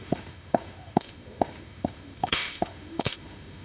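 Wooden pestle pounding whole spices in a wooden mortar: about eight sharp strikes, roughly two a second, stopping shortly before the end. The strikes in the second half are the loudest.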